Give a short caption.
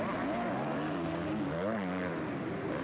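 Several motocross bike engines revving up and falling off again, overlapping as the bikes race over the track.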